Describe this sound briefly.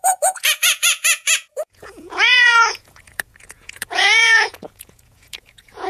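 A series of animal calls: a goat bleating with a wavering tone, a fast run of squeaky pulses.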